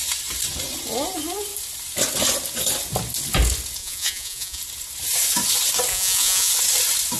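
Strips of bell pepper and asparagus sizzling as they fry in oil in a skillet, with clicks of a utensil against the pan and one sharp thump about halfway through. The sizzle grows louder a little past four and a half seconds in, as the vegetables are stirred.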